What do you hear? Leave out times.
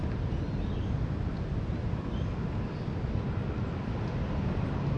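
Steady low rumble of wind on the microphone and tyre noise while riding an electric mountain bike.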